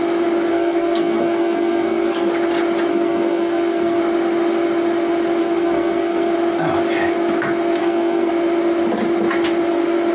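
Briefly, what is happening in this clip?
A steady mid-pitched electrical hum with a fainter higher overtone, over which come scattered small clicks and taps of battery cable lugs and terminal screws being fitted to a solar inverter's battery terminals.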